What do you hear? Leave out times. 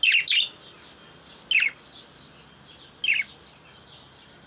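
Budgerigar calling in short, sharp chirps and squawks.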